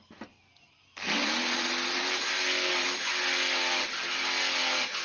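Corded electric drill with a step drill bit boring a hole through a car's sheet-metal front guard. It starts suddenly a little under a second in, its motor whine rising briefly, then running steady and loud under load with a harsh metal-cutting noise over it.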